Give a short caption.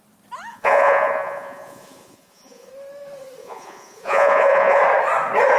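A dog barking.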